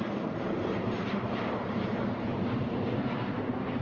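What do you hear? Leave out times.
Boeing 737-800's twin CFM56-7B jet engines during the climb-out after takeoff: loud, steady jet noise, its highest frequencies slowly fading as the airliner moves away.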